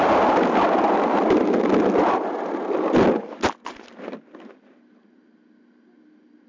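Onboard sound of a 1/10-scale ACME Trooper 4x4 RC truck driving fast: a loud rushing mix of motor, tyre and wind noise. About three seconds in come a run of sharp knocks and clatters as it tumbles over into the grass. After that it sits still, with only a faint steady hum.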